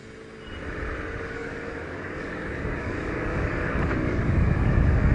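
Motorcycle engine pulling away and accelerating, its pitch rising, with wind noise on the helmet microphone building as speed picks up.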